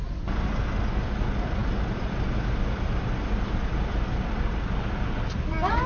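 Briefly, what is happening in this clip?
Street ambience: a steady low rumble of road traffic.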